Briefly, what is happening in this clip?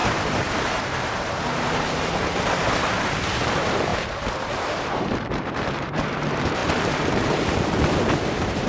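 Heavy wind buffeting on a bonnet-mounted camera microphone as the drift car runs through a corner, with its engine faintly underneath.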